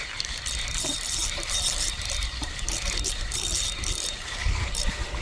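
Fishing reel being cranked, its gears whirring and clicking as line is wound in.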